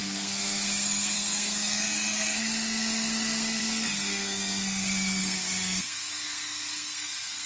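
Vestel front-loading washing machine spinning: a steady motor hum and whine whose pitch steps up about two and a half seconds in and back down a second and a half later, then drops sharply about five and a half seconds in. The machine is spinning and pumping its water out normally, its drain having been cleaned out.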